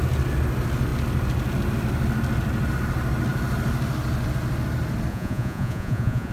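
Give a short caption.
Iveco Stralis 450 truck's six-cylinder diesel engine pulling steadily at motorway cruising speed, heard inside the cab as an even, low drone.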